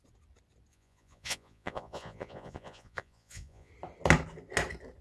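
Hands handling a small FPV quadcopter: irregular light clicks and rustles of its plastic frame, parts and wires. They start about one and a half seconds in, with two louder clicks past the midpoint.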